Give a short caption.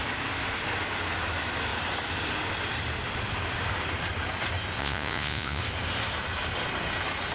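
Double-stack intermodal freight train's well cars rolling past: a steady noise of steel wheels running on the rails, with some clatter.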